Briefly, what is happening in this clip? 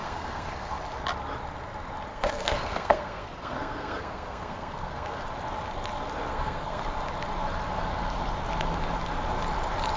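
Riding a bicycle on a wet road in the rain: a steady hiss of wet tyres and rain.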